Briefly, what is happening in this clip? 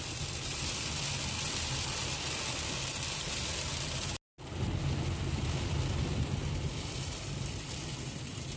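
Heavy rain and wet-road noise heard from inside a moving car in traffic.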